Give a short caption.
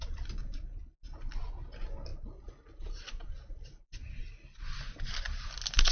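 Basketball trading cards being handled and flipped through by hand: a run of small clicks and slides of card stock.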